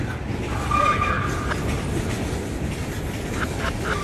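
Freight train of boxcars and covered hopper cars rolling past close by: a steady rumble of steel wheels on rail, with a brief high tone about a second in.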